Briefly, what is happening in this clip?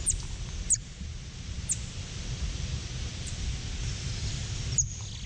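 Golden lion tamarins giving many short, sharp high-pitched chirps and a few falling whistles, over a steady low hum.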